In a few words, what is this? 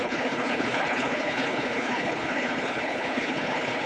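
train horn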